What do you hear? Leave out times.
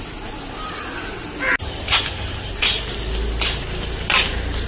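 A crow caws a few times and small birds chirp high and briefly.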